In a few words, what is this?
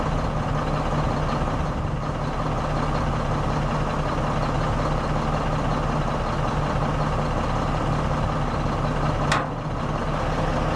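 diesel truck engine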